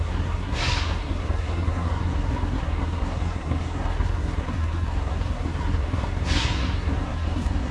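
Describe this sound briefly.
Miniature steam locomotive standing at the station.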